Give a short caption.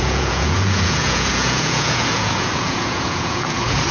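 Infiniti QX4 SUV's engine running at low revs as it backs down a driveway, the hum fading as it moves away.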